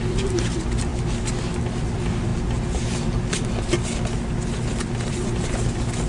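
2017-18 Donruss basketball trading cards being flipped through by hand one at a time, a string of light, irregular card clicks and snaps over a low steady hum.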